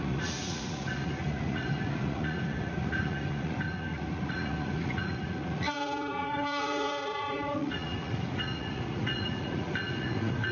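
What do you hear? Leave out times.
A diesel locomotive pulls a passenger train past with its engine running.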